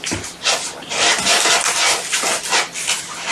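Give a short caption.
Kittens moving about on a floor: scattered taps and scuffs.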